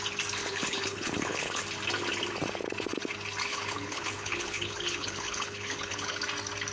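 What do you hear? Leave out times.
Water running and splashing steadily into a goldfish tank, with a steady low hum underneath.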